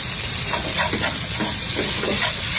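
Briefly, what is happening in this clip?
Fried rice stir-fried in a non-stick wok.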